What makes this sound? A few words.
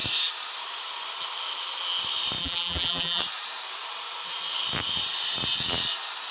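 angle grinder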